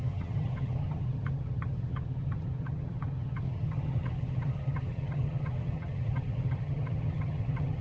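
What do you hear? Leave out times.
Mercedes-Benz Antos 1833's 10.7-litre six-cylinder diesel running at low revs, heard inside the cab as a steady low hum.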